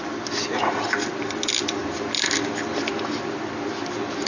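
Metal parts of a partly stripped car starter handled and turned by hand: a few short metallic clicks and scrapes, the two loudest about two seconds in, over a steady low hum.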